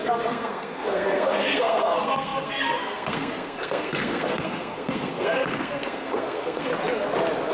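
A basketball being dribbled on a hard gym floor, a quick run of bounces in the middle stretch, among players' shouts and calls.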